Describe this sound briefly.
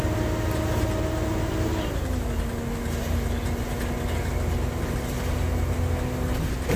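Volvo B7TL double-decker bus's diesel engine and driveline heard from inside the cabin while under way, with the hoover-like whine climbing slowly in pitch over a low rumble.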